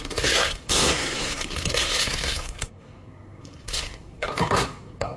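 Ice cubes being scooped out of an ice well with a metal cocktail shaker tin, clattering and rattling against the metal for about three seconds, followed by a few sharp clinks near the end.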